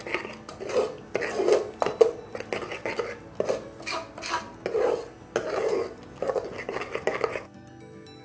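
A steel spoon stirring and scraping a thick, wet chana dal, coconut and jaggery filling against the sides of an aluminium pressure cooker, at about two strokes a second. The strokes stop abruptly near the end.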